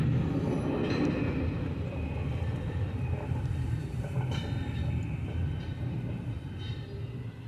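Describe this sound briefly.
Double-stack intermodal container train rolling past, a steady rumble and clatter of wheels on the rails.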